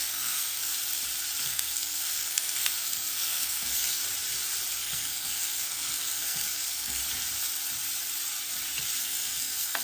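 Diced potatoes and onions sizzling steadily in oil in an aluminium pot, stirred with a wooden spoon that scrapes and knocks against the pan.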